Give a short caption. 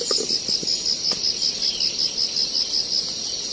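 Insects trilling in a steady, high-pitched, finely pulsing chorus, with faint bird chirps.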